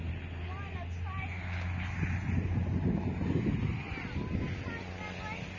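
Outdoor noise: wind rumbling on the microphone, strongest around the middle, over a steady low hum, with a few faint short chirps.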